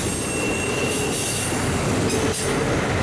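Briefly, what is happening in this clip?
Cars of a Norfolk Southern double-stack intermodal freight train rolling past: a steady loud rumble of steel wheels on the rails, with thin high-pitched wheel squeals that come and go.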